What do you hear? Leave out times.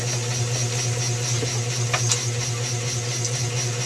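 A steady low motor hum from a fan or appliance runs throughout.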